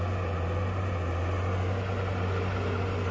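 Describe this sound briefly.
Heavy diesel earthmoving machine running.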